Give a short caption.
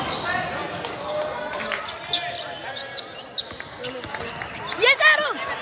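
Basketball game sound in a gym: a crowd shouting and cheering in swells, with a basketball bouncing on the hardwood floor.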